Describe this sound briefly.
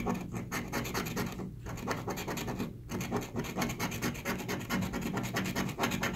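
Gold coin scraping the coating off a paper scratch-off lottery ticket in rapid back-and-forth strokes.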